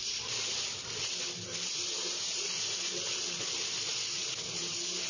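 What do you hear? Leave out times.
Aluminium foil rustling and crinkling as a sheet is spread over a disposable aluminium tray and pressed around its rim, over a steady hiss.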